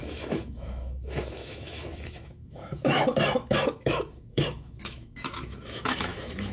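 A man slurping food off chopsticks, then a short run of loud coughs a little past the middle. After that come light clinks of chopsticks against metal pots and bowls.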